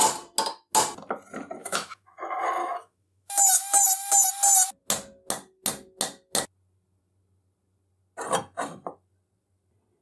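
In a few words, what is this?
power tool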